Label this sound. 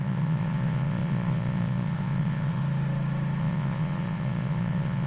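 mower engine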